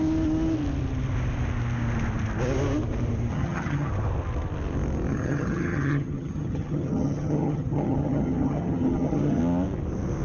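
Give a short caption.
Motocross bike engine heard from on board, revving hard through the gears: its pitch climbs, steps and falls again several times as the rider accelerates, shifts and rolls off. A steady noisy rush runs underneath.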